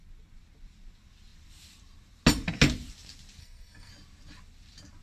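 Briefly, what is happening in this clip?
Kitchen utensil clatter: a silicone spatula tapping and scraping against a metal sieve and a blender jug.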